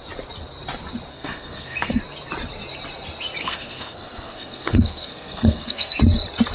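Footsteps on a dirt trail, growing heavier about four and a half seconds in, at a steady walking pace of roughly three steps every two seconds. Under them runs a steady high insect drone with faint bird chirps.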